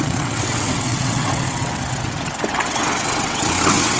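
A 1987 Toyota 4Runner's engine running steadily at low revs as the truck crawls down over rocks, with a few faint knocks in the second half.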